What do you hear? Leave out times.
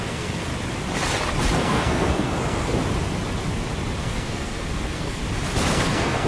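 Thunderstorm sound: a steady rushing hiss with low rumbles of thunder swelling and fading several times.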